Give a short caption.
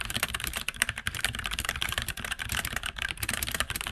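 Continuous typing on a Magicforce 68 mechanical keyboard with Outemu Brown switches, a tactile Cherry MX clone, and its stock keycaps: a dense clatter of key presses.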